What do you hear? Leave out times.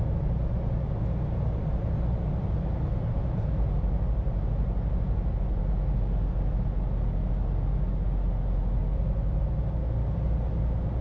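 Scania P410 car carrier truck on the move: a steady engine drone and road noise heard from inside the cab.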